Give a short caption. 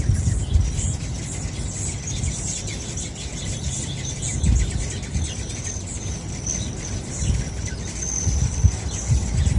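Hummingbirds chirping around the feeders: many short, high, thin chirps throughout.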